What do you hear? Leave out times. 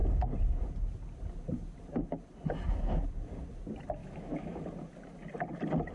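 Kayak paddle strokes in calm water.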